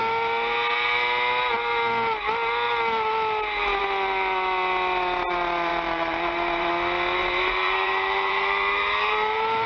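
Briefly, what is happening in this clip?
Suzuki GSX-R 600 inline-four race engine at high revs on track.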